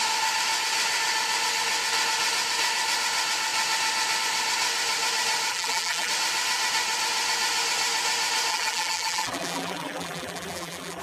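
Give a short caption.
MAN truck tractor on a roller test stand, its engine running and its drive wheels spinning on the steel rollers: a steady mechanical running noise.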